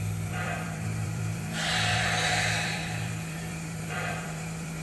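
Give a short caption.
Steady electrical hum from a running Lionel model-train layout.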